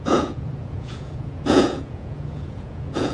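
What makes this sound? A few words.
breathing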